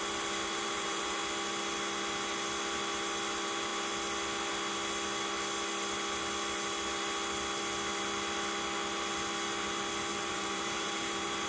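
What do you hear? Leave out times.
Electric pressure washer running steadily: the motor and pump hum on an unchanging pitch under the hiss of the high-pressure spray hitting concrete.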